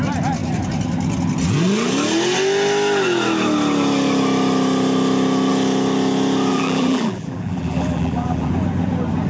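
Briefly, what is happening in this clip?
V8 street-race car doing a burnout.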